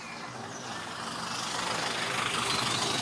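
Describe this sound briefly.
A road vehicle passing close by.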